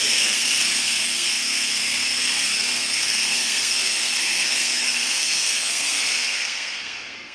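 Handheld power drill drilling into the wall: a steady, harsh, hissing whir that starts suddenly and fades out over the last couple of seconds.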